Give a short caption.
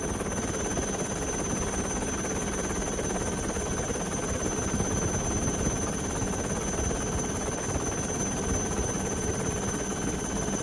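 Chetak helicopter in flight heard from inside the cabin: a steady din of turbine and rotor with a thin, high, steady whine over it.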